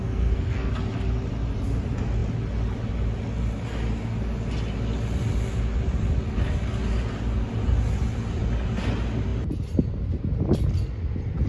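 A heavy engine running steadily, a low rumble with a faint steady hum over it. A few sharp knocks come near the end.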